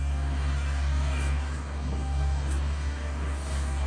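Bucket truck's diesel engine running steadily, driving the hydraulics while the aerial boom's telescoping section slides in.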